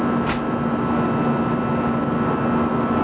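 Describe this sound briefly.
Steady cabin noise inside an Airbus A320-214 in flight, heard over the wing: its CFM56 turbofan engines and the airflow make an even rush with a steady low hum and a fainter high tone.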